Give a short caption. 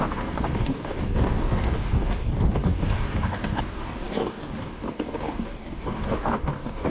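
Wind buffeting an action camera's microphone over the noise of a mountain bike riding a rough dirt singletrack: tyres on the ground and the bike rattling.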